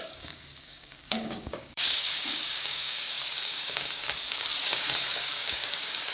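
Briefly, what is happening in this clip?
Pabda fish frying in hot oil in a kadai: a low sizzle with a couple of metal spatula knocks against the pan.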